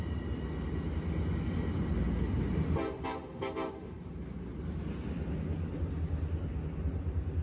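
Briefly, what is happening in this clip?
Trains passing through a station.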